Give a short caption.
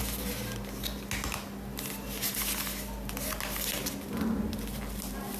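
Stiff plastic blister packaging crinkling and crackling in irregular sharp bursts as stationery sets are handled and opened by hand, over a faint steady hum.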